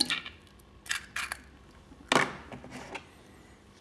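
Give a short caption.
Eggs being cracked one after another against a stainless steel pot.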